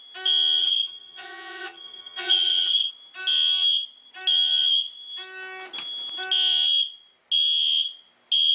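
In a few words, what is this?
fire alarm horn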